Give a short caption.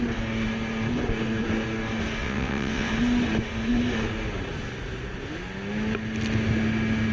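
Jet ski engine running hard at speed across choppy water, a steady high note that drops and climbs back as the throttle is eased and reopened.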